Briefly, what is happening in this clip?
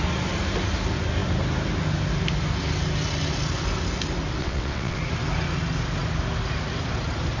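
A steady low rumble of background noise, unchanging throughout.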